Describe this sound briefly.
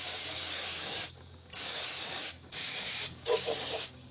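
Aerosol can of brake cleaner spraying onto an oily axle housing and cross member in hissing bursts.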